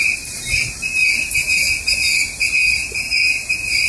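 Insects chirping in an even, high-pitched pulse, about three chirps a second, over the faint low rumble of a freight train rolling slowly past.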